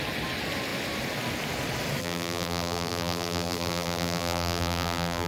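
Steady rushing noise that starts abruptly and holds at an even level.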